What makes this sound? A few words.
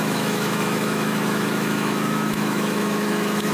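lawn tractor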